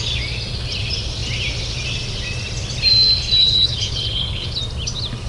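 Many birds chirping and calling in quick short notes, with one louder held high whistle about three seconds in, over a steady low rumble.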